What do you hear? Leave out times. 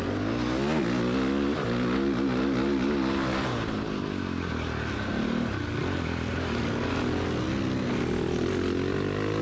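Cannondale quad's single-cylinder four-stroke engine under way, revving up and down again and again as the rider accelerates, shifts and backs off, with brief drops in pitch between pulls.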